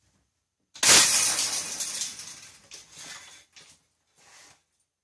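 Tensioned garage-door lift cable being cut and letting go: a sudden loud bang about a second in, then a couple of seconds of rattling and clatter as the freed cable lashes the wall, dying away in a few smaller knocks.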